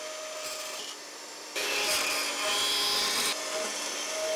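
Vertical band saw cutting through thin aluminium plate, the blade rasping through the metal over a steady motor hum. The cutting gets louder about two seconds in for a second and a half, then eases.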